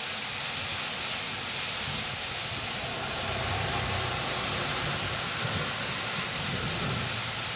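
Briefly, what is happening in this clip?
Heavy downpour of a hailstorm: dense, steady hiss of rain pelting the street and trees.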